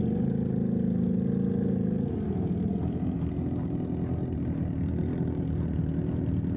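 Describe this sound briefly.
Suzuki Katana drag bike's inline-four engine running at low revs.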